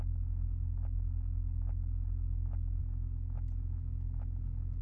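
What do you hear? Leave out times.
Steady, loud low rumble with a deep hum, with faint regular ticks running through it.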